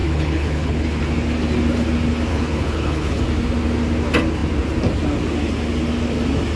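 Steady low hum of a standing train's engine running, heard from inside the train, with one sharp click about four and a half seconds in.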